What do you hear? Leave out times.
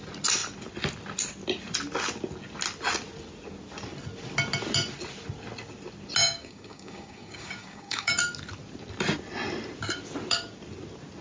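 Metal spoon clinking and scraping against a plate while scooping rice, in a run of short sharp clicks.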